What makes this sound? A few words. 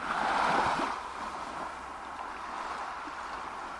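noise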